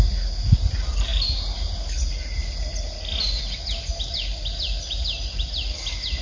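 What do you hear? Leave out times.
Wild birds calling.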